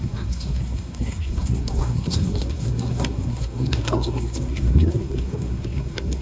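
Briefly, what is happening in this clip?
A cat chewing and biting into a whole raw fish: faint, irregular crunching clicks over a low steady rumble.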